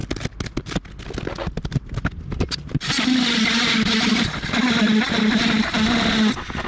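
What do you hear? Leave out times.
Hand tools knocking and scraping rotted plywood and fiberglass out of a boat transom: many quick, irregular knocks and scrapes.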